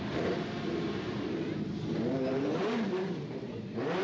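Sport motorcycle engine running, then revved in short blips a little after two seconds in and again near the end, the pitch rising and falling each time.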